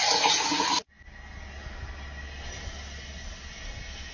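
Water gushing from a kitchen tap turned on full into a stainless-steel sink and a plastic cup, cut off abruptly under a second in. Then a steady low rumble.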